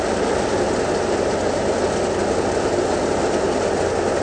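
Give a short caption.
Tractor-driven wheat thresher running hard while wheat stalks are fed in: a loud, steady, dense machine noise with the tractor's engine note underneath.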